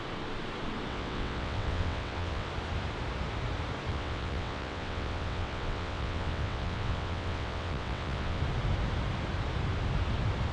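Steady rushing of river water, with a low wind rumble on the microphone from about one and a half seconds in.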